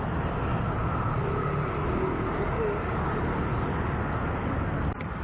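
Steady road traffic noise with a heavy low rumble from passing vehicles, and a short click about four and a half seconds in.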